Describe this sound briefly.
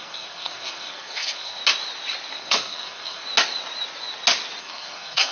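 Wood being chopped into chips with a long hand blade.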